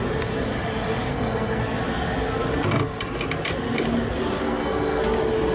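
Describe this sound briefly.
Wooden cabinet door in a boat cabin being handled and opened: a few clicks and knocks.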